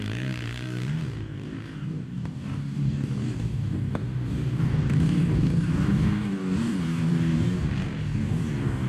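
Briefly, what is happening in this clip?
Several race quads (sport ATVs) on a dirt motocross track, their engines revving up and down in pitch as riders accelerate and let off through the corners. The loudness jumps abruptly several times as one pass gives way to another.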